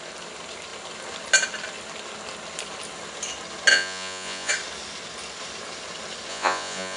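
Chicken, green peas and cashews sizzling in a metal pot on the stove, a steady hiss broken by four sharp clicks.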